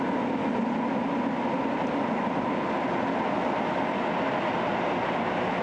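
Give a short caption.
A 205 series electric train running at speed through a tunnel, heard from inside the car: a steady, even rumble of wheels and running gear, with a faint steady whine.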